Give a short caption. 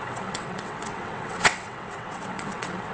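Tarot cards being handled and shuffled: a scatter of soft card flicks and ticks.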